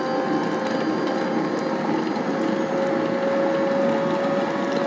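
Electric stand mixer with a centre-column plastic bowl running steadily, its beater creaming butter and shortening, with a steady motor hum and whine.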